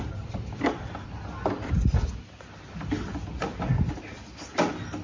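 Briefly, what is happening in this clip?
Handling noise as a thin steel guide wire and electrical cable are threaded through a Yamaha NMAX's plastic front body panel: scattered small clicks and scrapes of wire against plastic.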